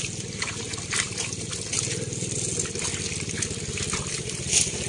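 Water splashing and trickling as a heap of small live fish flaps in shallow water on a net while hands sort through them, with a few sharper splashes, about a second in and near the end. A steady low hum runs underneath.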